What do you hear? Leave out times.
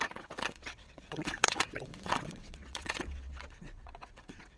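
Irregular clicks, scrapes and knocks of metal being handled at a hydraulic shop press and a heavy steel wheel hub and drum.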